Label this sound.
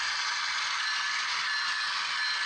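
model train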